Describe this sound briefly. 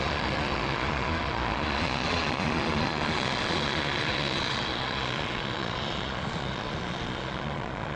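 Twin turbofan engines of an Embraer E190 regional jet running at low power as it taxis past: a steady jet rush with a faint high whine.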